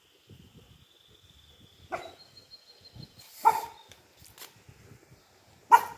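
Small Pomeranian puppy barking three short times, spread over a few seconds, the last bark the loudest.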